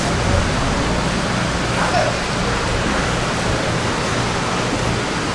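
Steady rushing noise with a low hum underneath.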